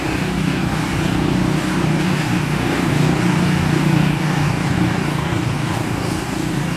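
A motor engine running steadily, a low hum that gets a little louder around the middle and then eases off.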